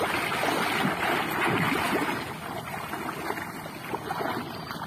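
A swimmer doing the breaststroke in shallow sea water, splashing and sloshing with each stroke. It is loudest over the first half and then grows fainter.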